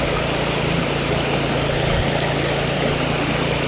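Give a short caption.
Steady rush of a shallow creek flowing over a rocky bed, with a faint steady low hum underneath and a few faint clicks.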